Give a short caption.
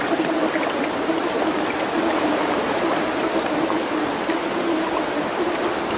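Steady sound of a flowing stream, running water without a break.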